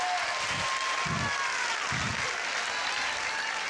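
Congregation applauding, faint and dying away slowly.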